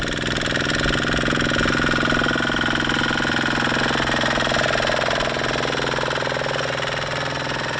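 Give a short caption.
Single-cylinder diesel engine of a Kubota walking tractor running steadily under load as it pulls a loaded trailer through mud.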